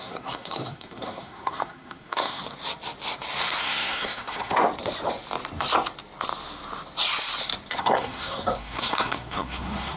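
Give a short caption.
Pages of a paperback picture book being handled and turned: paper rustling and sliding.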